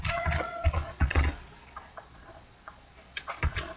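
Typing on a computer keyboard, entering a username: quick runs of keystrokes in the first second and a half, a pause, then a few more keys near the end.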